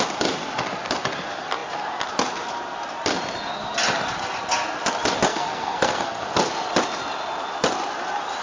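Gunshots, a rapid, irregular string of sharp cracks at roughly three a second, over a steady crowd din.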